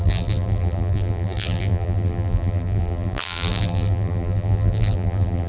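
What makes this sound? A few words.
airgun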